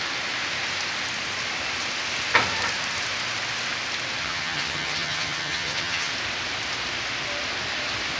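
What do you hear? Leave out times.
Heavy rain falling steadily on grass and a wet paved path, an even hiss throughout.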